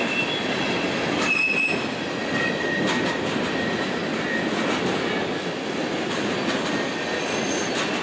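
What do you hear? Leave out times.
Freight train rolling past, its cars rumbling over the rails. A high-pitched wheel squeal comes and goes in three spells.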